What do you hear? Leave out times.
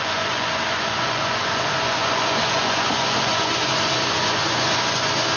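Freight train led by two diesel locomotives approaching, the engine drone and wheel noise growing steadily louder.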